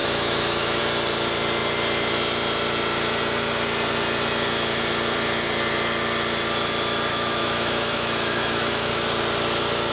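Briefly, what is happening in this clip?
Portable bandsaw mill running steadily as its blade cuts through a mesquite log, the engine holding an even, unchanging pitch.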